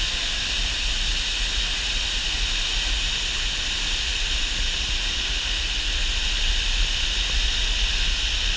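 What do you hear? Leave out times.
A 30 m waterfall pouring into its pool inside an enclosed rock shaft: a steady, unbroken rush of falling water with a low rumble beneath.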